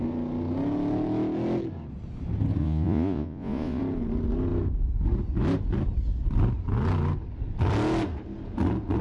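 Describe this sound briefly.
Monster truck engine revving hard.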